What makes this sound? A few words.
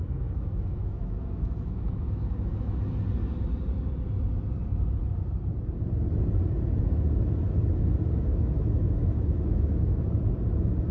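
car interior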